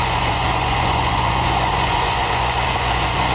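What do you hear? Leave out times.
Diesel engines of Hattat farm tractors running steadily under load as they pull tillage implements through ploughed soil.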